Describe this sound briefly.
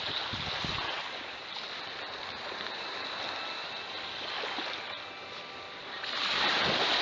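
Small waves washing in on a sandy beach, with wind buffeting the microphone.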